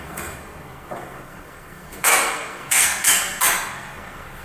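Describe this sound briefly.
A door latch clicks as the bathroom door is opened.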